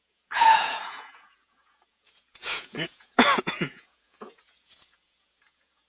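A person coughing: one sharp, loud burst about half a second in that fades out, then a quick run of several coughs about two and a half to three and a half seconds in.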